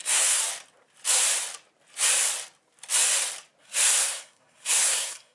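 Brother knitting machine carriage pushed back and forth across the needle bed, knitting one row per pass. Each pass is a rasping mechanical clatter lasting just under a second, with short pauses between them as the carriage changes direction, about seven passes in all.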